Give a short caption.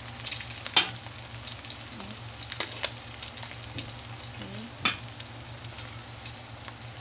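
Alamang (tiny shrimp) patties shallow-frying in a little oil in a metal wok: a steady crackling sizzle, broken by a few sharp pops of spattering oil.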